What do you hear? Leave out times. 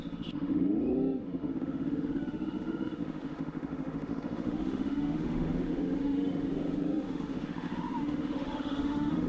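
Benelli 600i inline-four motorcycle engine under way, revving up and dropping back several times as it changes gear.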